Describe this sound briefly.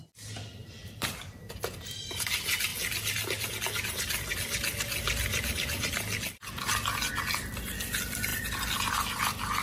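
Wire balloon whisk beating a flour batter in a bowl, with fast, even scraping strokes and a couple of sharp knocks against the bowl.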